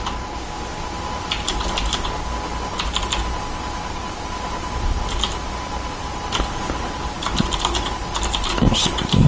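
Typing on a computer keyboard in short bursts of key clicks with pauses between them. Just before the end there is a short, louder low sound.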